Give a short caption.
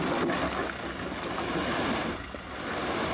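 Diesel engines of dump trucks and a CAT 320D2 hydraulic excavator running.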